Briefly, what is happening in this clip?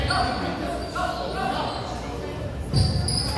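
Basketball bouncing with scattered low thuds on a hardwood gym floor, with voices calling around the court, in a large echoing gym.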